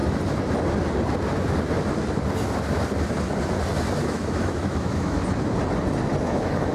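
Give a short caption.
Freight cars of a CSX manifest train rolling past close by: a loud, steady rumble and clatter of steel wheels on the rails.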